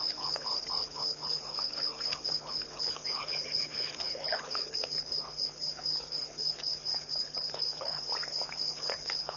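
Night chorus of crickets: a steady, evenly pulsing high trill, with a second, lower pulsing call coming and going and scattered faint clicks.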